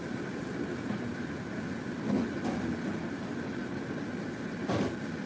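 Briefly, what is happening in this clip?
Pot of broth simmering on a stove under a steady hum, with a few short sharp clicks or pops now and then.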